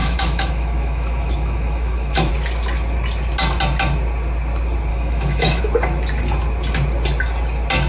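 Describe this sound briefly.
A metal spoon scooping chicken and liquid in a stainless steel stockpot.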